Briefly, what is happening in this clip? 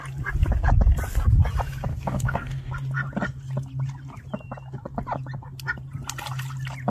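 Domestic ducks quacking, a run of short irregular calls, over a low steady hum.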